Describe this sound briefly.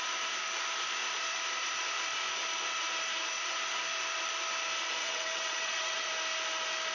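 Power drill running at a steady speed, its bit grinding into a smartphone's glass screen.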